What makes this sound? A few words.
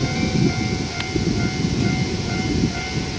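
train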